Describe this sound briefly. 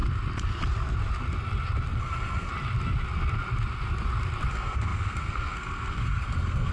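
Wind buffeting the microphone, mixed with the rumble and rattle of a mountain bike's tyres and frame on a rough grassy descent.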